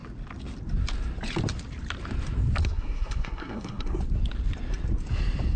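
Scattered knocks and clatter as a landing net holding a small bonnethead shark is brought aboard a fishing boat and handled against the gunwale, over a steady low rumble of wind on the microphone.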